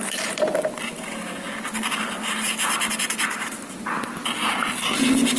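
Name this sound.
felt-tip pen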